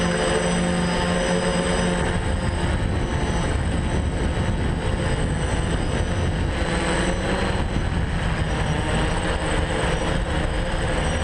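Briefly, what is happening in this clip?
DJI F550 hexacopter's six electric motors and propellers running steadily, heard from the GoPro on its frame, a loud multi-tone hum with a constant thin high whine above it. The pitch shifts slightly now and then as the motor speed changes.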